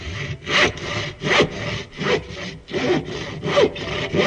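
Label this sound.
scraping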